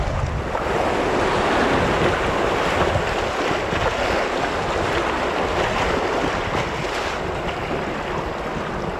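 Rushing whitewater of a river rapid around a canoe, with wind buffeting the microphone. The rush of water is loudest in the first half and eases toward the end as the water calms.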